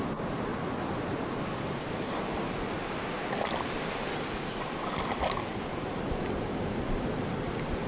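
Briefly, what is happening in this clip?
Sea surf washing steadily.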